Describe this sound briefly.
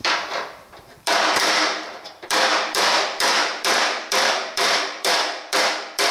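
Body hammer striking the steel running board of a 1950 Chevrolet truck, with a dolly held just beside the blow (dolly-off), to work out a dent. Two single blows.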